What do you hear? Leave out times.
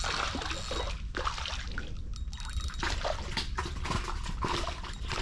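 A hooked fish splashing and thrashing at the surface of a pond as it is reeled in on a spinning rod, in a run of irregular splashes.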